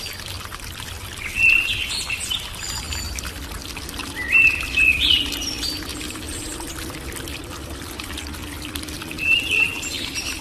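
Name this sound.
bird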